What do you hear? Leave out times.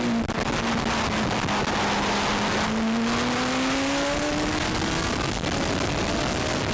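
Racing sidecar outfit's engine running hard, loud, its note sinking and climbing several times as revs fall and rise.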